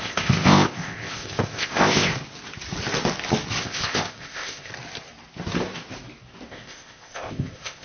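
Cardboard box and plastic wrapping rustling, crinkling and scraping in irregular bursts as a fingerboard stair set is pulled from its packing, loudest about a half and one and a half seconds in.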